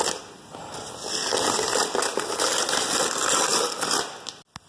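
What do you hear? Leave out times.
Blue painter's masking tape being peeled off a painted engine block deck and crumpled, crinkling and tearing in two spells with a pause between.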